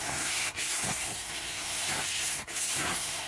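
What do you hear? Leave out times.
Rubber-gloved hands squeezing and stirring sponges through a foamy powder-cleanser paste in a plastic bucket: a wet, rubbing hiss of suds and sponge.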